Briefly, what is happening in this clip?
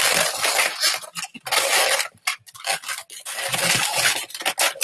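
Inflated 260 latex twisting balloons rubbing against each other in bursts as the leftover end is worked and tied into the figure's other foot.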